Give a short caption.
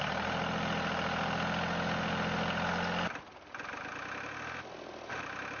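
An engine running steadily.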